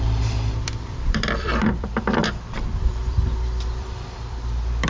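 Clicks and rattles of hard plastic parts being handled as a brake cable junction box is pried open and its insert lifted out: a cluster of sharp clicks about one and a half seconds in, and a couple more near the end, over a steady low hum.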